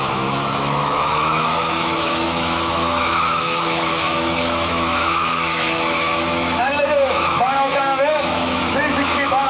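Sport motorcycle engine held at high, steady revs while the rear tyre spins on concrete in a circling burnout. From about six and a half seconds in there are repeated rising-and-falling tyre squeals.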